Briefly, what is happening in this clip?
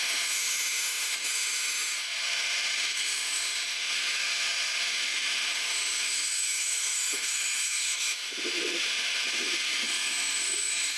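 Benchtop belt-and-disc sander running, its motor giving a steady whine under the hiss of a PVC board being ground against the sanding disc to put a taper on its edge.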